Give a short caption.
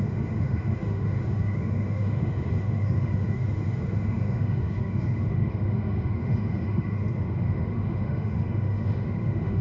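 Motor-driven potter's wheel spinning, giving a steady low rumble with a faint steady hum, while a clay lid is thrown on it.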